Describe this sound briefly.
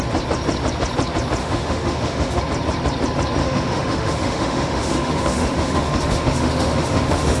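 A steady low mechanical rumble like a running engine.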